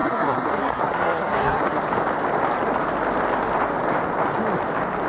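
Studio audience applauding, a steady even clatter of many hands.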